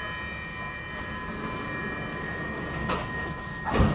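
Inside a Stockholm metro car standing at the platform: a steady electrical whine of several high tones over a low rumble. A click comes about two and a half seconds in, then a heavy thump just after three and a half seconds in, the loudest moment.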